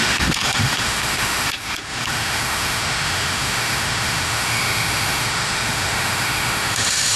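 A few sharp clicks, then about a second before the end a Revere 88 8mm cine camera's spring-wound clockwork motor starts up, a steady high-pitched whir as it runs film.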